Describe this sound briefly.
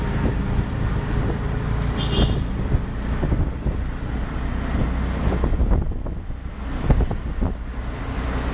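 Auto-rickshaw (tuk-tuk) engine running while under way, heard from inside the open cab with road and wind noise and passing traffic. The engine note drops away briefly a couple of times.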